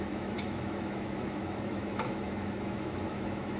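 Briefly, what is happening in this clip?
Metal cooking utensils clinking now and then against a frying pan and plate as cooked chicken pieces are lifted out.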